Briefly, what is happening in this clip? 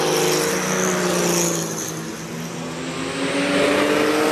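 Porsche 911-based race cars, including 935s, passing one after another. Their flat-six engines rise in pitch under acceleration and fall as each car goes by, swelling and fading several times over.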